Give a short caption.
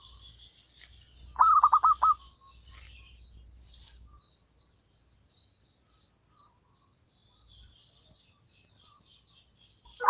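Zebra dove cooing: about eight short phrases of rapid staccato coos.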